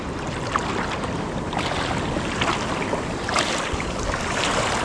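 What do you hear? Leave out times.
Shallow surf water washing and splashing as a small Australian salmon is pulled thrashing to the surface.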